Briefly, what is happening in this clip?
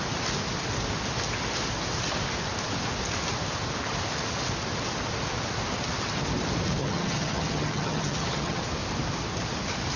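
Hail falling on asphalt and surrounding plants: a dense, steady hiss of pellets striking the ground, peppered with many sharp ticks, with a low rumble swelling and fading underneath.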